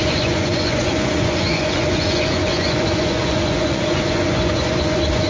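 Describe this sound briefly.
Steady machine hum, like an engine running at a distance, holding one even pitch.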